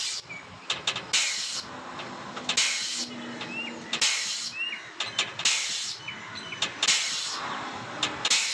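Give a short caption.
Air-over-hydraulic bottle jack's air-driven pump cycling.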